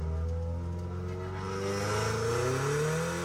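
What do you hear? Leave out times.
Daihatsu Charade with a straight-piped exhaust, heard from inside the cabin while being driven.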